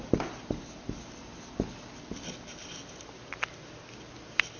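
Dry-erase marker writing on a whiteboard: a quick run of short taps and strokes in the first two seconds, then a few faint clicks.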